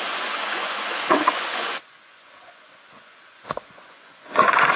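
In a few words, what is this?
stones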